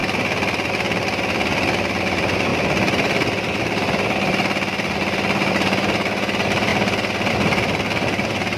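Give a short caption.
Diesel engine of a wooden motor boat running steadily under way.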